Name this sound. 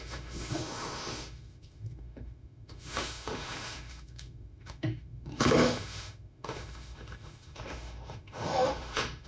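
sewing machine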